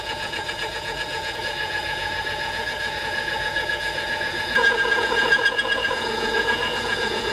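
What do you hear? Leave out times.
Compact DIY lathe turning a brass bar: the spindle runs with a steady whine while the tool cuts.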